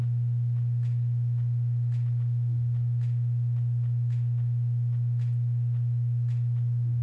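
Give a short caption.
A steady low hum: one unchanging tone with faint overtones, with faint light ticks scattered through it.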